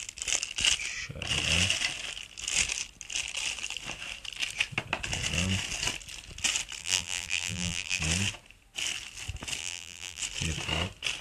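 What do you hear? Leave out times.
Clear plastic bags crinkling and rustling as hands pick up and set down small bagged camera mounts and accessories, a constant crackle of many small crinkles.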